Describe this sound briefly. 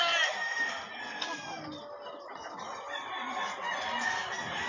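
A large flock of caged white laying hens clucking and calling over one another.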